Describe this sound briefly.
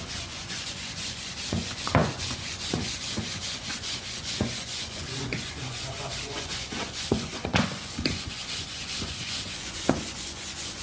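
Wooden rolling pin rolling out somsa dough on a wooden worktable: a steady rubbing for roughly the first two-thirds, with knocks and taps as dough is pressed and handled.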